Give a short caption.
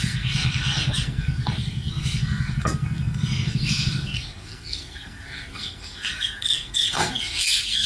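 Small birds chirping busily.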